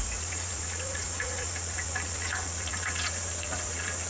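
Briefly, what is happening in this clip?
Thin stream of water running from a container's spout into an aluminium mess tin, with many small splashing ticks on the metal and water. Under it, a steady high-pitched drone of insects.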